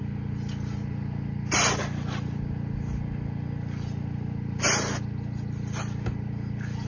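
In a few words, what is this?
shovel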